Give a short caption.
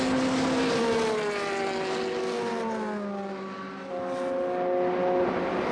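Endurance race cars, both GT cars and a sports prototype, passing one after another through a fast bend. Their engine notes overlap and sweep down in pitch as each car goes by, with some rising again as they accelerate away.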